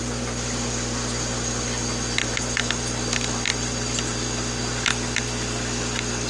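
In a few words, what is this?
hum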